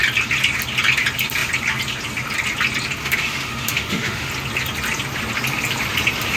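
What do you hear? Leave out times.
Deep-frying oil in a large iron wok sizzling steadily around batches of battered pieces, with a scatter of small sharp pops.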